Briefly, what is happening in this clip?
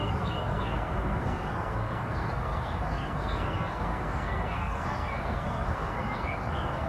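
Small birds singing and chirping, many short calls throughout, over a steady rushing background noise.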